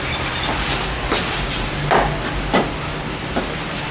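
Scattered light knocks and taps, about four in all, the loudest a little past two seconds in, from someone moving about and handling threaded steel rods during furniture assembly.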